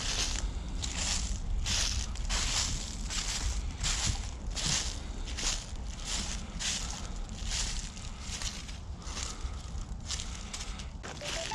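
Footsteps crunching on dry ground cover at a steady walking pace, about three steps every two seconds.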